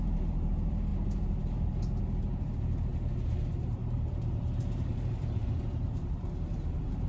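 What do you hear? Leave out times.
Steady low rumble of a moving bus's engine and road noise, heard inside the bus.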